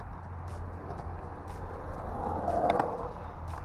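Skateboard wheels rolling on concrete skatepark pavement, a steady rumble that grows louder and peaks in a sharp clack about three seconds in.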